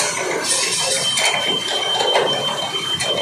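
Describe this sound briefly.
Wooden Persian-wheel (rehat) gearing, driven by a pair of bulls running round it, clattering continuously, with a thin, steady, high squeal through much of it. Three short, louder bursts of high hissing noise break in.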